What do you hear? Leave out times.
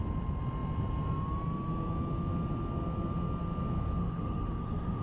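Electric motor and propeller of an Apprentice S 15e RC trainer plane whining in flight over a dense rush of airflow.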